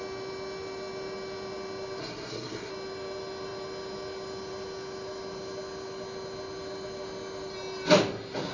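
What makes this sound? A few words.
crimping machine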